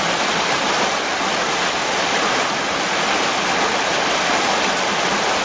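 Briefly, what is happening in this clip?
Small rocky brook babbling steadily as water spills down a low cascade over stones.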